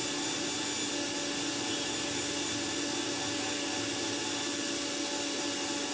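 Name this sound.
blender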